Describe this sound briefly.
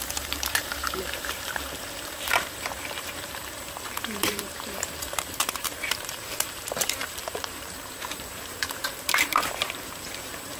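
Eggs frying in a clay pan over a wood fire: a faint steady sizzle with scattered sharp pops and crackles.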